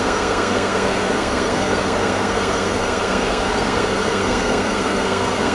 another AC unit whirring in the night. recorded from about 20 meters away from the unit.